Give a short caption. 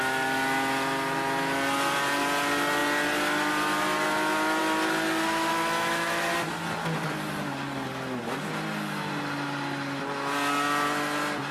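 BMW E36 race car's engine at racing speed, heard from inside the cockpit. It revs up through the gears.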